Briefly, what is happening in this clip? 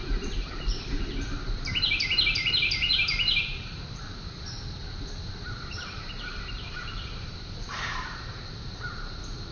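A bird calling in bursts of quick, repeated high notes, several times over, against a steady thin high whine in the woods.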